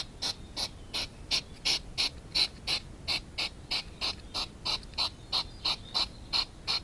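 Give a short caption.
Hedgehogs chewing crunchy dry food at a feeding bowl.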